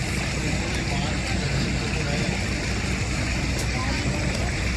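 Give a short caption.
Boat engine running with a steady low drone, heard from on board.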